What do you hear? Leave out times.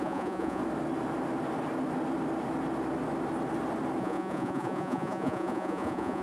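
Steady cabin noise of a Boeing 757-300 airliner in flight, heard from a window seat beside the engine: a constant rush of engine and airflow with a steady low hum under it.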